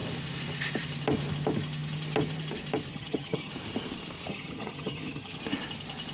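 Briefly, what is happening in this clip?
Scattered sharp clicks and knocks of A/C manifold-gauge hose couplers being handled at a semi truck's air-conditioning service ports as they are taken off, over a steady low hum.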